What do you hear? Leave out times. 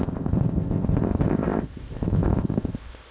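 Wind buffeting the microphone in loud, uneven gusts, with brief lulls.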